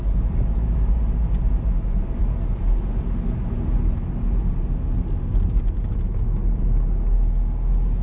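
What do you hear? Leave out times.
Car driving at a steady pace: a continuous deep rumble of engine and tyres on the road, with scattered faint light ticks and clicks.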